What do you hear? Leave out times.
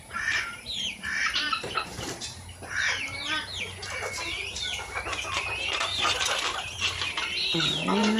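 Chickens clucking, with many short high calls throughout, and a few sharp taps of beaks pecking bread on concrete.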